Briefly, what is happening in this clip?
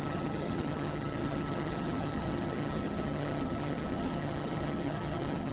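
Helicopter in flight heard from inside the passenger cabin: a loud, steady drone of engine and rotors with a constant high whine over it.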